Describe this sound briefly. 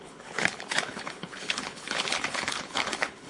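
Clear plastic packaging around a toy figure crinkling as it is handled and pulled flat.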